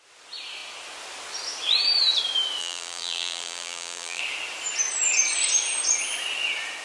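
Birds calling and singing: scattered chirps and whistled notes over a faint steady hiss of outdoor ambience, with one clear downward-sliding whistle about two seconds in.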